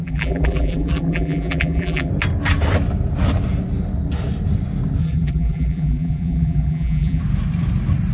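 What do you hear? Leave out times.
Wrench clicks and metal taps as the drain plug is worked loose from an Allison 1000 transmission's steel oil pan.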